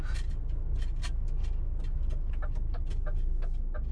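DAF truck's diesel engine idling with a steady low rumble while the indicator ticks about three times a second, the ticking coming through clearly from about halfway in.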